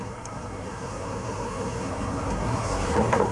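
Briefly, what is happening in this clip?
Liebherr R911B crawler excavator working: the diesel engine runs under load with a hydraulic whine that shifts in pitch as the arm lowers and the bucket digs into a pile of earth.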